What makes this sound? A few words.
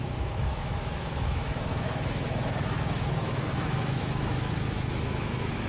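vehicle engine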